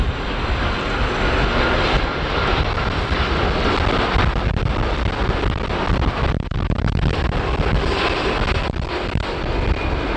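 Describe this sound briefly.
Jet engines of a Boeing 787 Dreamliner airliner on landing approach, a steady low rumble.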